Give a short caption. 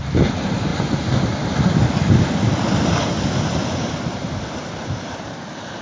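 Ocean surf.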